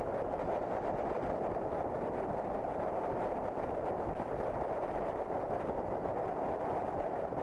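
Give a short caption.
Steady wind rushing over the microphone of a rider on a moving Suzuki motorcycle, with the bike's running engine underneath.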